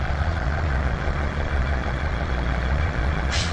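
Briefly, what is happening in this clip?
Diesel engines of vintage heavy truck tractors running as they pull out one after another.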